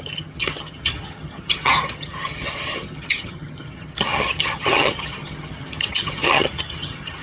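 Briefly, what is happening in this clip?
Close-up eating of spicy noodles: short, repeated slurps and chewing, coming in irregular clusters with quieter stretches between.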